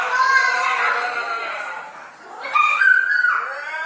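Young children's high-pitched voices squealing and calling out in play, in two runs with a short lull in the middle.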